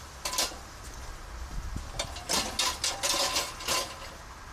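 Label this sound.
knocks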